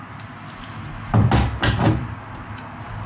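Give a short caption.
Knocks and clatter of a metal lure-holding clamp stand being handled and set down on a spray booth floor.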